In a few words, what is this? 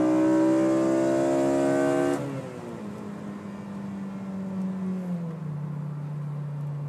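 car engine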